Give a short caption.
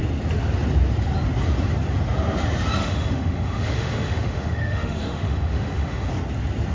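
Freight cars of a long manifest train rolling past: a steady low rumble of wheels on rail, with short high wheel squeals now and then.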